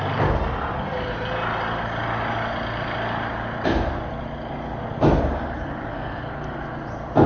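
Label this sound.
vehicle engine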